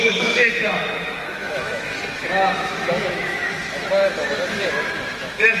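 A man's voice announcing over a microphone and loudspeakers in short phrases with pauses between them; the words are indistinct.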